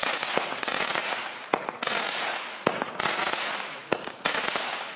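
Joker 'Mandarinka' JF MCP-49 fireworks cake (0.3-inch plastic tubes) firing single shots, about one every second and a quarter. Each sharp launch report is followed by a loud hiss that fades away before the next shot.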